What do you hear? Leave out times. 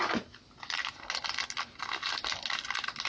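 Wrapper of a 2023 Donruss football trading card pack being torn open and crinkled by hand, in several bursts of crackling.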